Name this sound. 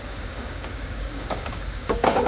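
insect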